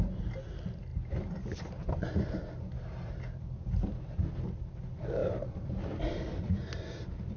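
Brass air fittings and a pressure gauge being handled and screwed together, with scattered small metal clicks and taps over a steady low rumble. A man grunts and breathes hard with the effort a couple of times.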